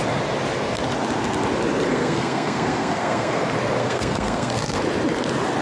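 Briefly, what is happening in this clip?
Fast river water rushing steadily over rocks and rapids.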